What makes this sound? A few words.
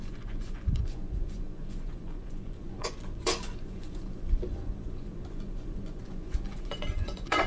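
cutlery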